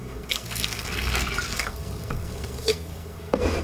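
Water poured from a plastic measuring jug into a metal mixing bowl, splashing for about a second and a half, followed by a few light knocks.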